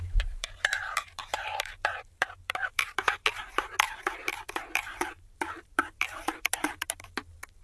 stirred mocha
Instant mocha (double choc mocha, to be precise) being stirred using a stainless steel teaspoon in a ceramic mug.
Recorded using a neumann TLM102 through a Focusrite Scarlett 8i6.
Some noise reduction applied in Adobe Audition.
coffee, cup, hot-chocolate, mocha, spoon, spoon-in-cup, spoon-in-mug-stirring, spoon-stirring, stir, stirring, stirring-hot-drink